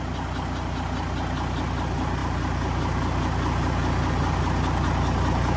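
Isuzu inline-six diesel engine running on a test stand, growing gradually louder.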